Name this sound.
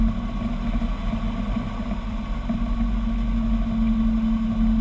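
light aircraft engine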